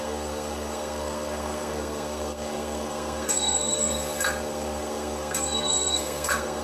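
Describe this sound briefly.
CO2 fractional laser machine humming steadily, with short high beeps, each with a click, as the handpiece fires its pulses.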